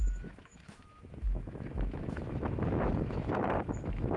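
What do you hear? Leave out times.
Mountain bike riding noise on a dirt singletrack: tyres rolling and rattling over the rough trail, with wind buffeting the microphone.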